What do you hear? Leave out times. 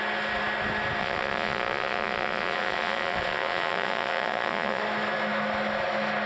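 Blizzard Snow Cannon artificial-snow machine running at full output: a steady mechanical drone with a constant low hum.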